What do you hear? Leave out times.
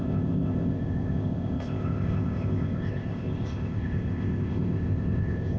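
Helicopter cabin noise in flight: steady rotor and turbine drone with a constant high whine running over it.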